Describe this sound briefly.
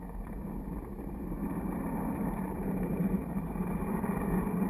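Wheels of a large-scale garden-railway model passenger car rolling on the track, heard from inside the car.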